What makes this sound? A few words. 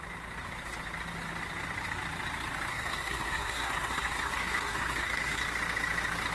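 truck engine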